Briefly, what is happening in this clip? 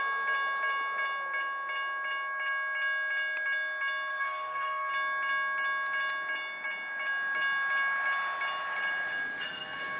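A train rolling through a railroad grade crossing.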